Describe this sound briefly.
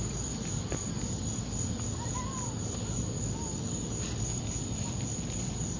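Steady high-pitched chorus of insects such as crickets or katydids trilling at dusk, with a few faint footsteps and rustles on the trail.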